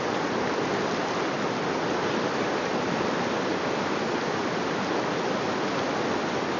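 Steady rush of large whitewater rapids: a river pouring over rocks and through big standing waves, an even roar with no distinct splashes standing out.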